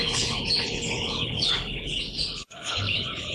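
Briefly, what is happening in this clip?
Small songbirds chirping and twittering, many short overlapping calls.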